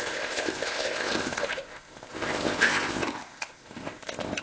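Coarse water-softener salt crystals poured from a plastic bag into a bucket of water, a splashing, hissing pour. It breaks off about two seconds in, then comes again more briefly and fades.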